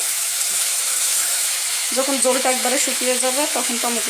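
Pigeon meat in a spicy masala sizzling in oil in a frying pan while it is stirred and turned with a spatula, a steady hiss with a few faint ticks. A voice comes in about halfway through.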